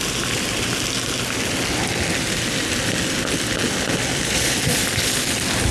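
Diced vegetables and tomato paste frying in a cast-iron pan: a faint, steady sizzle, with a few light clicks.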